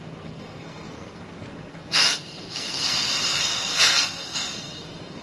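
Pressurised nitrogen hissing out through the blue side of a refrigeration manifold gauge set as the valve is cracked to bleed the test pressure off the line: a short sharp burst about two seconds in, then a steadier hiss for about two seconds that swells once and ends with a brief puff.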